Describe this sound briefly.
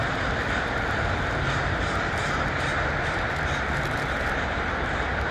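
Steady din of a huge flock of crows calling overhead, the caws blurred into a continuous wash, over a low steady hum.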